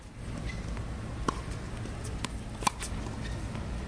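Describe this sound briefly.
Tennis ball struck by a racket and bouncing on a hard court in a practice rally.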